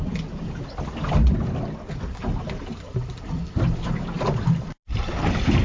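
Wind rumbling on the microphone and choppy water slapping against a small boat's hull, with scattered knocks. The sound cuts out for an instant about four and a half seconds in.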